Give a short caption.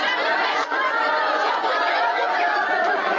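A crowd of many voices talking and calling out over one another, loud and continuous.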